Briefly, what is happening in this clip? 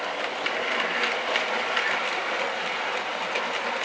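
Model train running on track: a Bachmann Class 20 diesel hauling tank wagons, with its motor running and wheels clicking irregularly over the rail joints. It grows louder as the train passes nearest.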